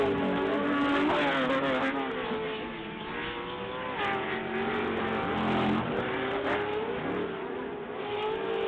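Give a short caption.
Off-road race trucks' engines revving hard, several at once, their pitch winding up and dropping back as they race around a dirt short course.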